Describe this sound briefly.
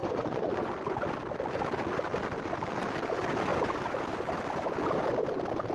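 Wind rushing over the microphone and the road noise of a van driving along, heard at its open side window: a steady rushing noise with no clear engine note.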